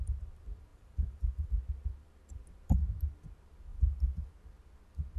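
Typing on a computer keyboard, the keystrokes heard mostly as dull low thumps with faint clicks above them, in short irregular runs.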